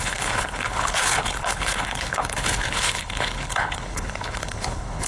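Clear plastic packaging bag crinkling as it is handled, with a few sharp clicks; the crinkling dies down near the end.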